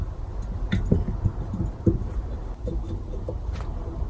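Light knocks and clicks of a metal turbine housing being handled and worked onto a turbocharger cartridge by hand, with a steady low rumble underneath.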